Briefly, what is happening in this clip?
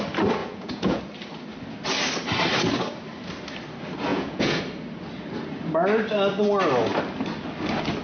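Cardboard boxes and their contents being rummaged and shifted by hand: scattered knocks, thuds and rustles.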